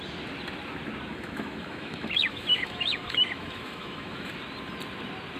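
Steady outdoor background noise, with a bird giving a quick run of short chirps about one and a half to three seconds in.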